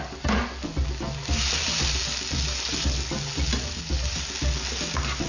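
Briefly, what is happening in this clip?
Diced red pepper and onion sizzling as they fry in a little vegetable oil in a non-stick frying pan. A utensil and the chopping board scrape and tap against the pan.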